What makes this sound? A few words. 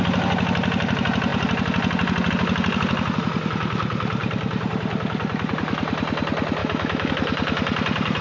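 tractor engine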